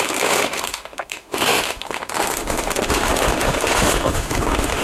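Plastic food packaging and a brown paper bag crinkling as they are handled, with louder crackles about one and a half seconds in and again near the end.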